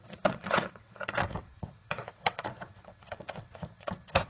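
Sharp plastic clicks and taps in a quick, irregular run as the back plate of a Futaba T6J radio transmitter is pried loose and lifted off, its four screws already out.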